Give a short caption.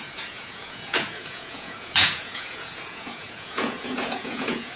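Scattered clicks and light knocks of a screwdriver working the screws out of a CRT television's plastic back cover.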